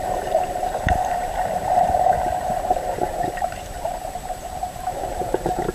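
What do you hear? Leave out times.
Muffled underwater sound picked up by a submerged camera in the sea: a steady wash of moving water.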